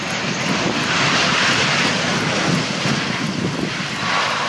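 Blue Angels F/A-18 Hornet's twin jet engines as the jet lands and rolls out down the runway. A loud, hissing jet noise swells about a second in and then holds steady.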